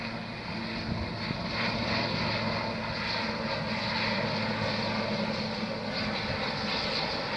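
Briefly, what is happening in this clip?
RAF helicopter flying past.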